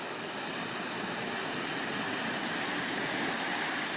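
Nissan Patrol 4WD driving through a deep muddy water hole: engine running under load over a steady rush of splashing water, getting louder as it passes close by near the end.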